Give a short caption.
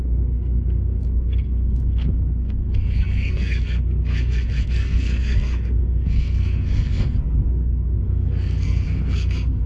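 A boat's engine running with a steady low rumble.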